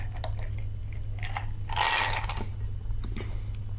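Ice cubes clinking and knocking in a glass tumbler as it is drunk from and handled, a scatter of small clicks with one louder short noise about two seconds in. A low steady hum lies underneath.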